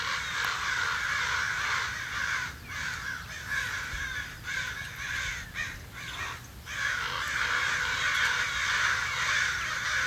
Soundscapes > Nature
Murder of crows 09/10/2024
Murder of crows
fall, birds, birdsong, bird, field-recording, rural, nature